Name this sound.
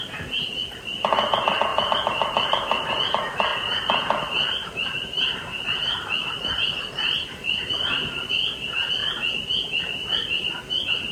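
frogs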